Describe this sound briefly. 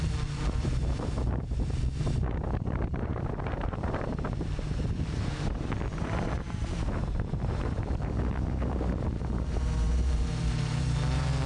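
Tarot 690S hexacopter's brushless motors and spinning propellers whirring steadily, heard from a camera on the airframe.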